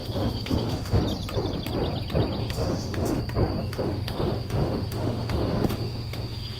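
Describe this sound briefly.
Outdoor field ambience: a steady high insect drone over a low hum, with stretches of quick, rapid chirping from birds that come and go.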